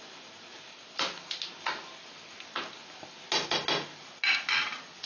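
Metal spoon clinking and knocking against a cooking pan: a few separate knocks, then a quick run of clinks about three and a half seconds in, as the ghee tadka is spooned from the frying pan into the pot of methi.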